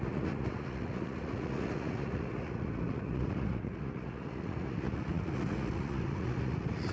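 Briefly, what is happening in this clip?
Wind rushing over the microphone, with road and tyre noise, from a Zero DSR electric motorcycle riding along, with no engine note.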